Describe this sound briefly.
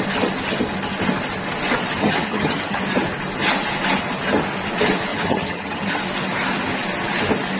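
A spatula scraping and stirring a thick onion-garlic masala paste around a metal kadai.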